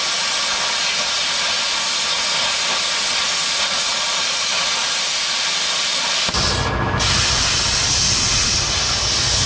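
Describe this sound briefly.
Plasma cutter cutting steel: a loud, steady hiss of the torch's air and arc that starts abruptly.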